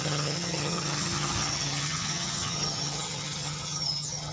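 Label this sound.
bird chirps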